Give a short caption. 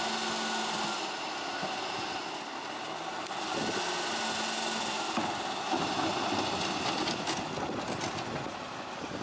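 Pak Mor rear-loader garbage truck's hydraulics whining and hissing over the running truck engine as the rear cart tipper lifts and dumps a recycling cart into the hopper, with a few sharp knocks.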